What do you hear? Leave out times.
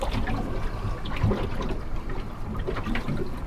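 Water lapping and trickling around a small boat, with scattered small knocks and clicks.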